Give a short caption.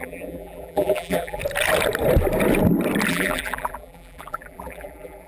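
Seawater rushing, gurgling and splashing against a waterproof action camera as it is dragged through the surface and dunked under, in irregular loud surges with sharp cracks of splashing.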